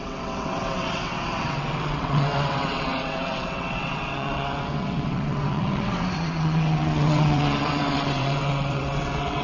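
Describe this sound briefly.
Several cadet racing karts' small engines buzzing around the circuit, their notes rising and falling over and over as the karts accelerate and back off through the corners.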